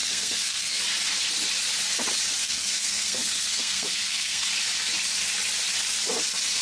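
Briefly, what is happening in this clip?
Whole climbing perch (koi fish) frying in hot oil in a pan, giving a steady sizzle.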